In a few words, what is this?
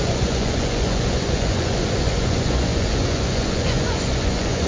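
weir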